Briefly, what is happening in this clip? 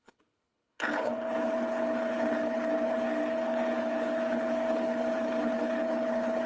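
Milling machine spindle running a number two center drill at about 1500 RPM while it centre-drills punched marks in a metal block, a steady machine whine with a lower hum. A few light clicks come first.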